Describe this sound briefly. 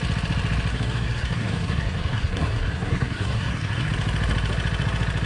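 Single-cylinder 13 hp Predator engine driving a Backwater Swomp Lite longtail mud motor, running steadily under way.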